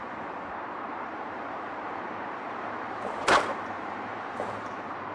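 Steady background hiss, a few light clicks at the start, then one sharp bang about three and a half seconds in, a car door being shut.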